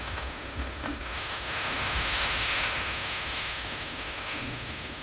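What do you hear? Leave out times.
Sago-and-semolina dosa batter sizzling on a hot tawa as a steel ladle spreads it out thick.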